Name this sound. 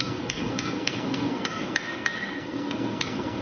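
hammer on anvil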